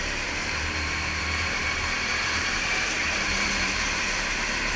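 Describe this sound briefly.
Go-kart engine running at speed.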